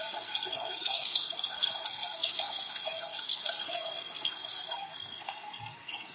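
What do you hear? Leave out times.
Heavy rain pouring on garden plants and a tiled courtyard floor, an even hiss of falling water with small drips and splashes.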